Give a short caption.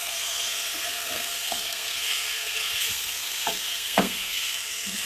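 Raw boneless chicken chunks sizzling steadily in hot oil in a frying pan as a silicone spatula spreads them.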